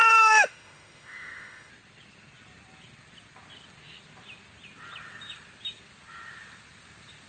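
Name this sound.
rooster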